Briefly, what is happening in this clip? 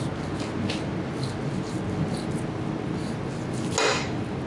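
Butcher's knife slicing and trimming fat from a wagyu beef cut on a wooden board, over a steady low hum.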